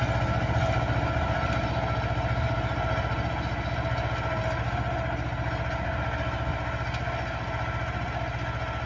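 Mahindra 24 HP mini tractor's diesel engine running steadily as it pulls a ridging implement through the field, slowly growing fainter.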